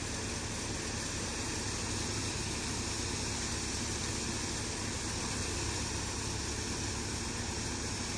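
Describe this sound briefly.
Tractor-driven thresher running steadily under load as dry chickpea plants are fed into it, its drum and fan making a constant dense noise with the Swaraj tractor's engine beneath.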